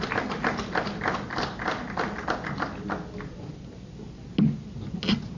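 Scattered applause from a small audience, the separate hand claps about five a second, fading out a little after three seconds in. Near the end come a single loud sharp knock, the loudest sound, and a weaker one a second later.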